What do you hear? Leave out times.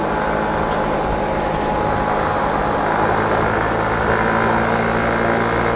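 Motor scooter engine running at a steady cruise, heard from the rider's seat, with wind and road noise over it.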